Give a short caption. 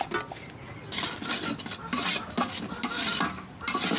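Metal spatula scraping and clinking against an aluminium pot while stirring palm sugar melting into a bubbling syrup, with a light sizzle.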